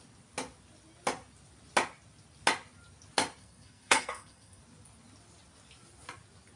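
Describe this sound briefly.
A hatchet chopping into a forest red gum log being shaped into a didgeridoo.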